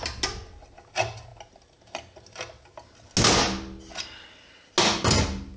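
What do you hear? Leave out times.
Sharp metallic knocks and clanks on a Honda mower engine as its sealed valve cover is worked loose.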